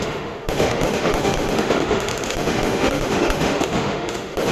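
Aerial fireworks going off overhead in a dense barrage of rapid bangs and crackling. The barrage eases briefly at the start, then comes back with a sudden bang less than a second in, and dips again for a moment near the end.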